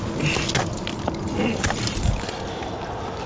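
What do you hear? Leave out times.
Ice axe picks and crampon points striking water ice in sharp, irregular blows.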